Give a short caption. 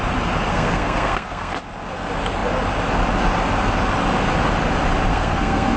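Engine and traffic noise from vehicles at a toll booth, heard through an open car window, growing louder as the vehicle pulls up.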